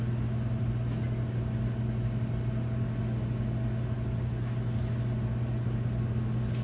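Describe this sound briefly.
Cookware being handled: a few scattered clinks and knocks as a lidded pan and a flat griddle are shifted between a glass cooktop and the counter.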